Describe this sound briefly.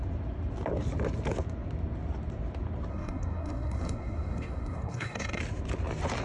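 Stiff pages of a ring-bound photobook being handled and turned: paper rustling and several soft clicks.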